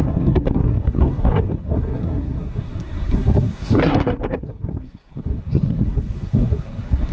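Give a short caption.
Wind buffeting the microphone in loud, uneven gusts, with brief lulls.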